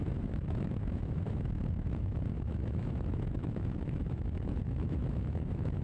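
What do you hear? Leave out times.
Honda Varadero V-twin motorcycle cruising at a steady speed, with wind rushing over the bike-mounted microphone as a continuous low roar that covers the engine.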